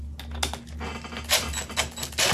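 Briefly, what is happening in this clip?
Sharp clicks and clatter of tools and small wire connectors being handled on a workbench.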